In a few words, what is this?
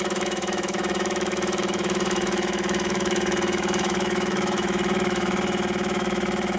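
milling machine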